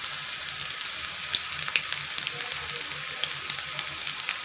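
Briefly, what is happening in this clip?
Methi bhaji (fenugreek-leaf and gram-flour fritters) deep-frying in hot oil in a kadhai.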